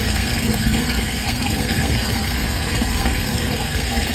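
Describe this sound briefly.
Water running steadily from a tap while crab pieces are rinsed and cleaned by hand.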